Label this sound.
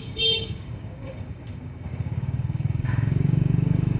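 vehicle engine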